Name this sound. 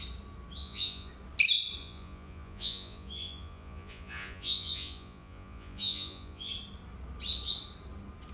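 lovebird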